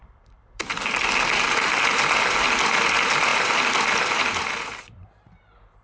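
Applause: steady clapping that starts abruptly about a second in and fades out after about four seconds.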